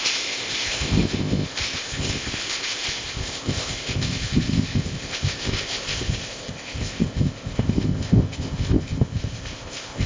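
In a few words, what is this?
wind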